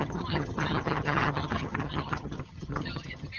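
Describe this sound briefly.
People talking outdoors, the voice partly drowned by wind rumbling on the microphone.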